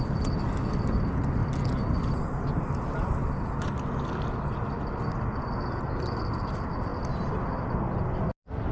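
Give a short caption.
Steady low rumble of wind buffeting the microphone, with a few faint clicks from the rod and reel being handled.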